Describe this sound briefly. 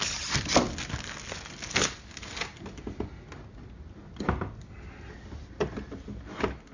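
Packing tape being peeled and crinkled off the plastic cover of an air conditioner's indoor unit.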